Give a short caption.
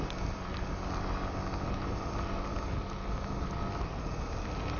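Vehicle engine running under steady, loud road noise.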